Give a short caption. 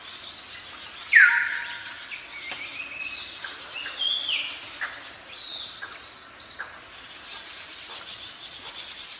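Several songbirds singing and chirping.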